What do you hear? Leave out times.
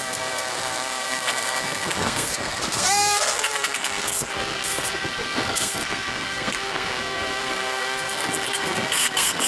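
Small gas engine of lawn equipment running with a steady whine.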